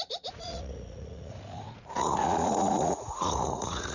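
A laugh trails off, and from about two seconds in comes a loud, rasping, growl-like vocal noise, a grunt or snore.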